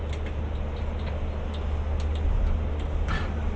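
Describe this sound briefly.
Steady low diesel rumble of the standing Indian Pacific train idling, with scattered light ticks and clicks over it.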